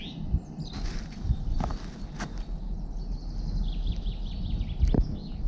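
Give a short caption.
A songbird singing.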